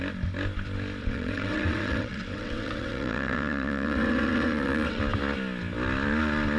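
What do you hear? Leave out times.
Youth quad's engine revving up and dropping back over and over as the throttle is worked, with louder full-throttle pulls in between. Clattering knocks come from the quad bouncing over rough ground.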